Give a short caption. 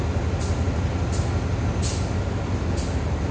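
Diesel-electric locomotive idling at a standstill, a steady low rumble throughout.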